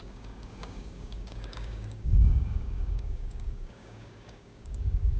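Computer keyboard typing and mouse clicks, a scatter of light clicks, with two stretches of low rumble: a brief one about two seconds in and a longer one near the end.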